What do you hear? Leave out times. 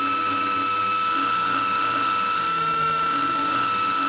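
E-flite Apprentice S 15e's electric motor and propeller whining steadily in flight, heard from a camera on board the plane.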